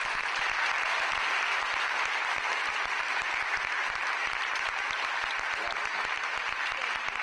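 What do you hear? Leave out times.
Audience applauding.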